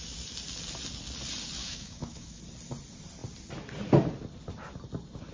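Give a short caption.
Pieces of breaded beef cutlet (gyukatsu) sizzling on a hot mini tabletop grill plate.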